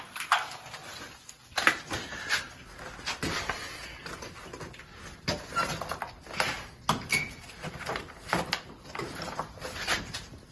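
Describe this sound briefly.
Scattered light clicks, knocks and rustles of hands and tools being handled, irregular and with no steady machine sound.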